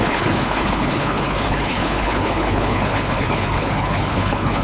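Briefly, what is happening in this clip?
Flatbed tow truck's engine running steadily with a low hum while its hydraulic bed is tilted down to the ground.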